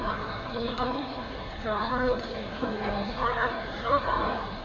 Tainan Station, East Dist., Tainan City - In the station hall
In the station hall, Traffic sound, Station Message Broadcast